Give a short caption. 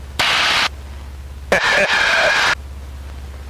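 Loud bursts of aircraft radio static over the headset intercom: three short rushes of hiss.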